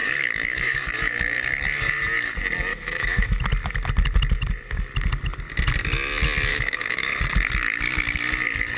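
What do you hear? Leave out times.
Motocross motorcycle engine towing a skier on a rope across snow. The revs rise and fall repeatedly as the rider works the throttle through the bends, over heavy low wind buffeting on the microphone.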